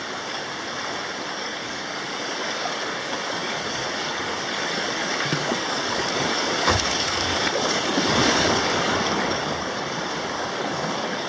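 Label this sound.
river rapids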